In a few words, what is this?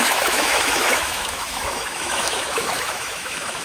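lake waves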